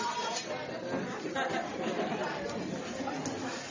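Several people talking at once in a room: a steady hubbub of mixed chatter with no single voice standing out.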